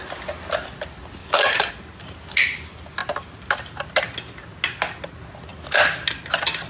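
Plastic Lego Duplo pieces clicking and clacking as a toy truck is handled and pieces are fitted on: a scatter of sharp clicks, louder clatters about one and a half seconds in and again about five and a half seconds in.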